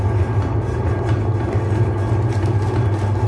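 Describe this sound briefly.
Electric meat grinder's motor running steadily, a low, even hum with the auger turning in the empty aluminium head.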